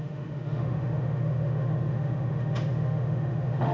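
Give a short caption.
Off-road 4x4 engine running steadily.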